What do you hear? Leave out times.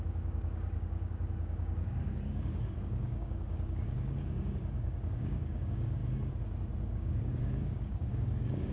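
ATV engines running.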